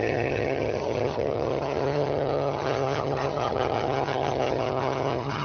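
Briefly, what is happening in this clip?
The off-road vehicle's engine runs steadily at cruising speed on a muddy dirt road, a constant drone with a low hum.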